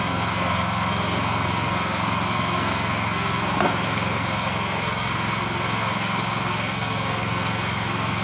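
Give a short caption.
An engine running steadily at an even speed.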